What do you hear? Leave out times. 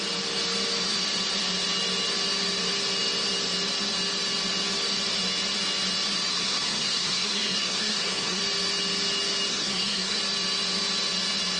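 OKK HM-800S horizontal machining center spindle turning a small cutting tool into a metal workpiece. It makes a steady, unchanging machining whine: several constant tones over a hiss.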